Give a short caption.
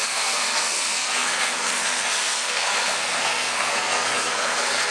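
Boeing 787-8 Dreamliner's GEnx turbofan engines running at taxi power: a steady, loud jet hiss with a faint high whine.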